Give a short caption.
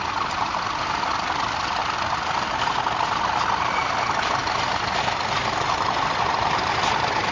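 British Rail Class 37 diesel-electric locomotive's engine running, growing steadily louder as it draws near.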